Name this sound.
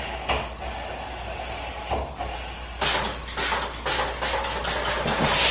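scraping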